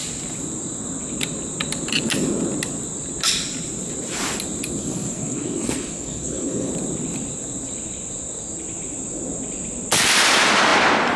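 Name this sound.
rifle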